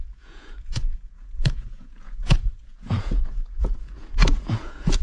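A hand tool strikes repeatedly, chopping into tree roots and earth: about eight blows, roughly one a second, each a sharp hit over a dull thud.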